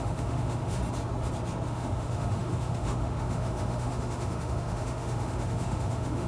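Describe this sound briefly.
Graphite pencil shading on sketchbook paper: continuous scratchy back-and-forth strokes as an area of the drawing is darkened.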